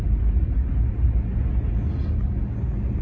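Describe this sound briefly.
Car driving on a snowy road, heard from inside the cabin: a steady low rumble of engine and tyres.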